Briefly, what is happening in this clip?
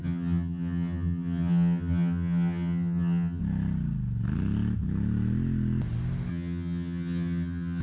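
ATV engine running off-road under constantly changing throttle.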